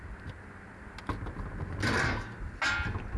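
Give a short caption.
Irregular metal clanks, scrapes and rattles as the wire fan guard and sheet-metal parts of a rooftop air-conditioning package unit are handled.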